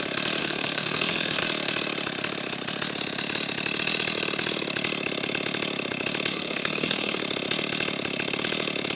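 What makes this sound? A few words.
chainsaw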